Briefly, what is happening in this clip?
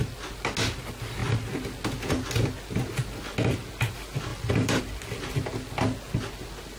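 Plastic clips of a Dell Latitude E7250 laptop case clicking and snapping as the case is pried apart with a pry tool. About seven sharp clicks come at irregular intervals, with soft scraping and handling in between.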